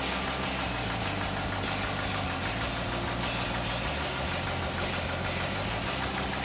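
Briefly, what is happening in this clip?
Air-cooled single-cylinder diesel engine running steadily with a rapid, even knocking beat, driving a hydraulic pump that circulates oil.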